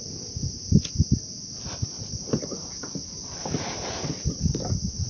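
Irregular dull knocks and bumps of gear and body shifting against a plastic sit-on-top kayak, with a stretch of rustling about three seconds in. Under them runs a steady high-pitched hiss.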